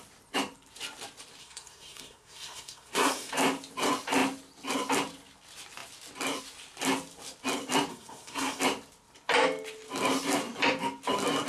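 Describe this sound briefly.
Briggs & Stratton single-cylinder mower engine being turned over by hand at the flywheel, giving repeated rough scraping, squeaking strokes in three runs with short lulls between. The engine does turn, stiffly; the grating is taken to come from underneath, likely the seized transmission-belt pulleys, rather than from inside the crankcase.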